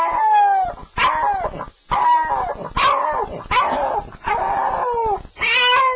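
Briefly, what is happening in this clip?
Staffordshire bull terrier crying in a long run of yelps and howls that slide down in pitch. Faint whimpers come first.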